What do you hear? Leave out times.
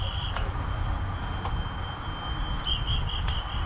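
Wind buffeting the microphone while riding a road bike at speed, heard as a steady low rumble.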